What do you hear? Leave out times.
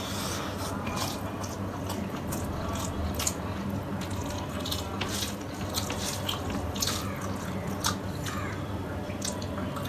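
Close-miked wet, sticky eating sounds: a bare hand squishing and mixing rice with fish curry, with many short wet clicks and smacks of chewing throughout.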